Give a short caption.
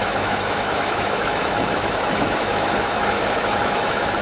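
Kubota KL270 tractor's diesel engine running steadily under load while it drives a Kobashi levee-plastering machine that shapes the paddy-field levee.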